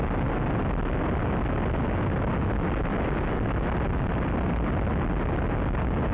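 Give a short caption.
Steady wind noise rushing over a camera microphone clamped to the outside of a moving Honda Integra Type R, mixed with the car's road and tyre noise.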